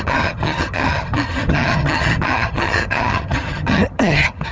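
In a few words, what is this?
running footsteps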